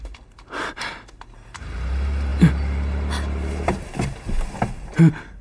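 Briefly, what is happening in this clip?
Short gasps and breaths.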